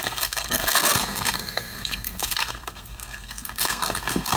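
Foil wrapper of a Bowman's Best baseball card pack being torn open and crinkled by hand, loudest about a second in.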